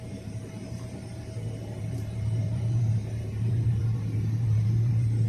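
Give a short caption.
Airliner cabin noise while taxiing.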